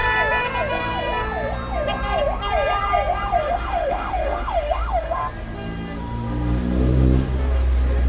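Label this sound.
siren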